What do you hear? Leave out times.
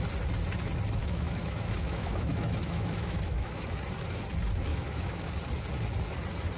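Heavy rain hitting a moving car's windshield and roof, heard from inside the cabin, over a steady low rumble of road and engine noise.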